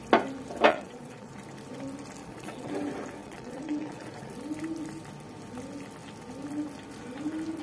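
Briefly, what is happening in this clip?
Rice simmering in water in a wide pan.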